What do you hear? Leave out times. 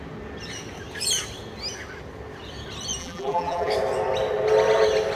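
Birds chirping a few times.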